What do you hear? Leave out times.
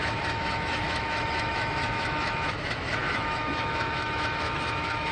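WDG3A diesel locomotive's 16-cylinder ALCO turbocharged engine running as the locomotive approaches, a steady rapid engine clatter with a steady high whine over it.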